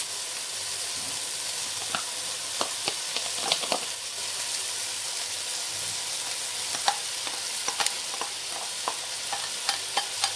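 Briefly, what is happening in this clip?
Vegetables, sliced sausage and egg sizzling in a hot nonstick wok while a spatula stirs and scrapes them, with frequent sharp clicks and taps of the spatula against the pan.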